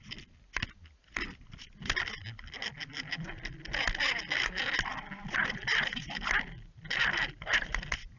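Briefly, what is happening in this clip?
Clatter picked up through an underwater camera's housing on a jigging rig.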